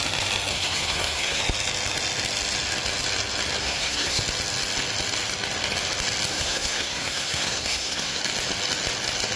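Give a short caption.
Electric arc welding on steel plate.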